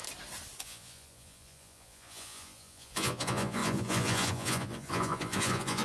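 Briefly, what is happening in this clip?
Clicks and plastic rattles of a VHS cassette being taken out of its clamshell case and handled.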